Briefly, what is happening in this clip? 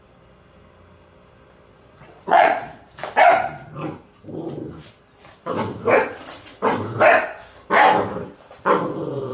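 A dog barking in short, sharp bursts.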